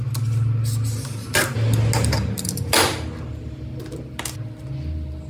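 Hand tools working an insulated wire on a rubber work mat: a utility knife scoring and stripping the insulation, then side cutters closing on the wire. It comes as a handful of sharp clicks and scrapes, the loudest about halfway.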